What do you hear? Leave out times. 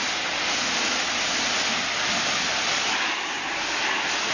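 Self-serve car wash high-pressure spray wand blasting water onto a soaped car body: a steady, hissing rush of spray.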